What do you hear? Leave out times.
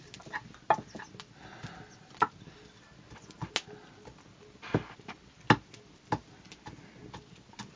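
Wooden pestle pounding and mashing soft food in an aluminium bowl.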